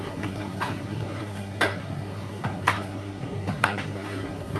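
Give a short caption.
Indesit IDC8T3 8 kg condenser tumble dryer running: a steady motor and drum hum.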